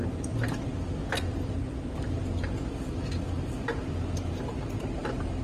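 Scattered sharp clicks and light metallic taps of hand tools and fasteners as a dirt bike's frame is being stripped, about eight in all, the loudest about one and a half seconds in and again near four seconds, over a steady low background hum.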